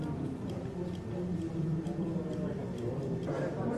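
Spectators' voices talking and calling out, not as clear words, with a run of quick clicks several a second.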